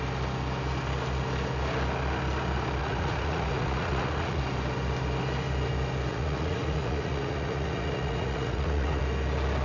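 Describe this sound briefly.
Four-wheel-drive vibrating roller running, its engine giving a loud, steady drone with a heavy deep hum underneath.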